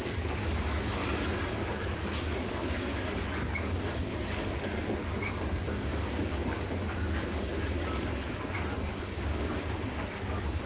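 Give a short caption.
Freight train of covered hopper cars rolling steadily across a steel girder railroad bridge: a continuous low rumble of steel wheels on the rails.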